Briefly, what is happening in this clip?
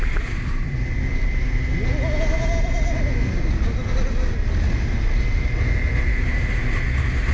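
Small street-kart engine running steadily at cruising speed, with a steady high whine over it and wind rushing over the microphone.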